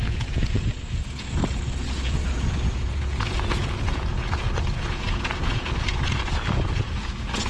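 Wind buffeting the microphone of a mountain bike rolling fast down a loose gravel track, with the tyres crunching over stones and many small clicks and rattles.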